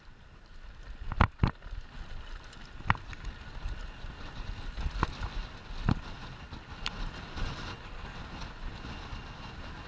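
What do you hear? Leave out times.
Mountain bike riding fast down a rough dirt trail: tyres rumbling over the ground.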